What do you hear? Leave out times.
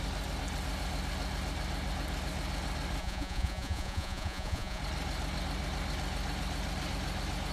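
Diesel engine of a heavy earthmoving machine running steadily.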